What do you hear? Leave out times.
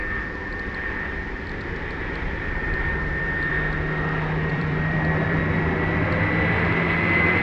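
ZOHD Delta Strike's 50mm electric ducted fan running in flight: a steady whine that slowly rises in pitch, over a rush of air.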